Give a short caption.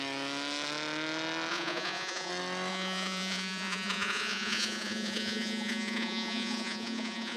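Fiat 127 race car's four-cylinder engine running hard.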